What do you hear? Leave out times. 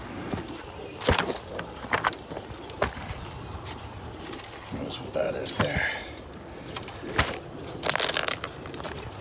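Footsteps crunching and scuffing through dry leaf litter and twigs while climbing a steep wooded slope, with irregular sharp cracks and rustling bursts as brush is pushed aside.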